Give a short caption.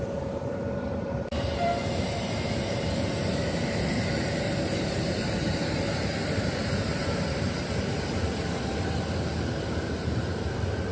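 Renfe Media Distancia passenger train moving past a station platform: a steady rumble of wheels on rails and running gear.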